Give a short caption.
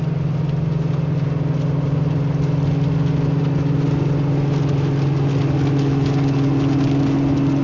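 OXBO 9630 sweet corn harvester running in the crop: a loud, steady diesel engine drone with a crackle over it from the stalks being taken in and crushed.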